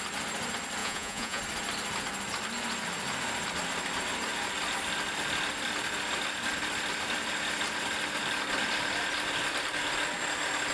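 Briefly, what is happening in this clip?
Milling machine running and cutting steel gear teeth with an HSS tool bit.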